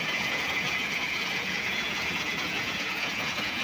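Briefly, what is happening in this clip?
Tractor engine running steadily under load, together with the working noise of a tractor-mounted corn harvester whose gathering chains pull in and process dry corn stalks.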